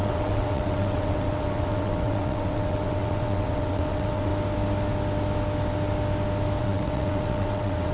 berlin, friedelstraße: stromkasten - the city, the country & me: electrical pillar box
the city, the country & me: october 26, 2011